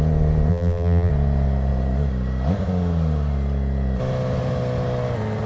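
Sport motorcycle engine heard from the rider's seat. Its note falls as the bike slows into a turn, with a short rise and fall about two and a half seconds in, and then it runs steadily at low revs.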